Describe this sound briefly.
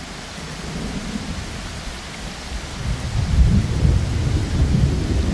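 Rain ambience, a steady hiss.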